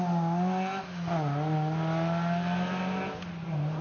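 Historic rally car's engine revving hard out of a hairpin. The revs sag, break off briefly about a second in, then climb again, and the sound drops away after about three seconds as the car pulls off.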